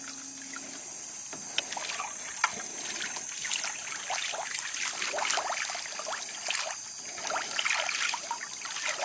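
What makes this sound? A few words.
water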